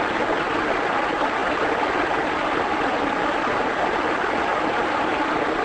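Steady, even background hiss with no distinct events: room tone or recording noise.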